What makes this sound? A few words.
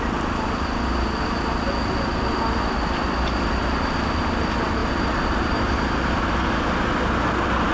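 train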